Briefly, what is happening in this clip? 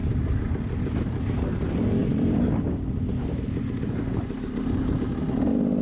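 Dirt bike engine running as the bike is ridden along a dirt track, its pitch rising and falling as the throttle opens and closes.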